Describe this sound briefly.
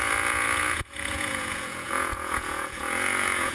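Racing quad's engine at full race pace, revving up and falling back again and again as the throttle is worked, with a few brief sudden dips where the throttle is chopped.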